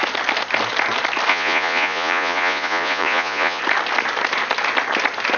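Studio audience applauding: a dense, steady patter of many hands clapping.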